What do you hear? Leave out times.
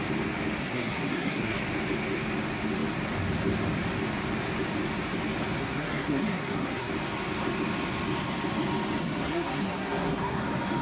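Engine and pump of a 6-inch cutter suction mud dredger running steadily, with a constant rush of mud slurry.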